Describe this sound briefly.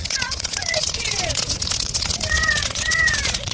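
A large bonfire of wooden crates and boards crackling and popping steadily.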